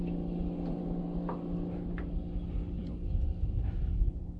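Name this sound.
boat engine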